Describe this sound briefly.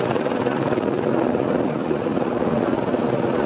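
A steady engine drone that holds an even pitch and level throughout.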